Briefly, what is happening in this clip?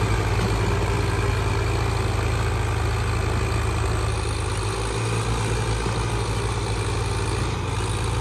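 Diesel tractor engines running steadily.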